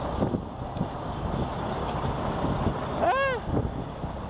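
Freightliner Cascadia semi-truck's diesel engine idling with a steady low rumble. About three seconds in there is a short voice-like tone that rises and falls.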